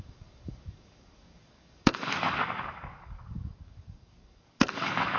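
Two shots from a KelTec PMR-30 .22 Magnum pistol, about two and a half seconds apart, each a sharp crack followed by an echo fading over about a second.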